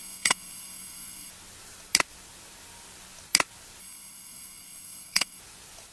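Computer mouse clicking five times at uneven intervals, each a sharp tick followed closely by a fainter one, over a faint steady hum.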